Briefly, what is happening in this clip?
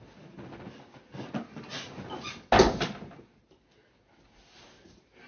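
Windmill dunk on an over-the-door mini basketball hoop.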